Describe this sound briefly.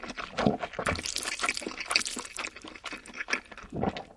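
Close-miked slurping and wet chewing of sticky black-bean-sauce (jjajang) ramen noodles.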